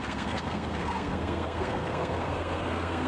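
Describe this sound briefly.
Vintage electric tram running on street track: steel wheels rumbling on the rails.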